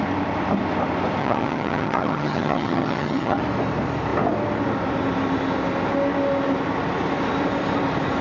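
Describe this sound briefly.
Caterpillar 345C L excavator working through dig-and-load cycles: its diesel engine runs under load, the engine note swelling and easing as the hydraulics work. There are a few heavy thumps as loads of dirt land in a dump truck bed.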